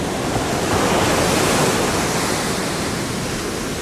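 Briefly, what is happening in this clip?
Ocean surf on a beach.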